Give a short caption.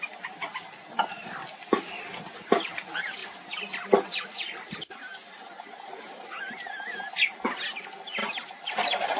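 Birds chirping in the background.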